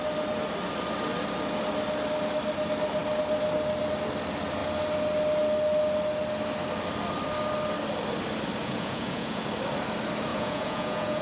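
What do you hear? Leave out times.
Scharmann CNC horizontal floor borer running.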